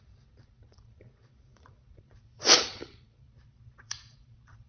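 A man sneezing once, loudly, about halfway through, with a short catch of breath right after. The sneeze comes from the heat of a superhot chili pepper getting into his nose and sinuses.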